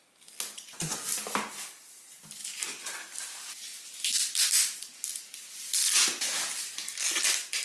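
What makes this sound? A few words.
plastic wrap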